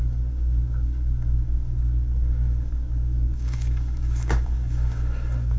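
A steady low hum, with a few brief rustles and one sharp tap about four seconds in as a small thin-paper Bible is shifted and its page pressed flat by hand.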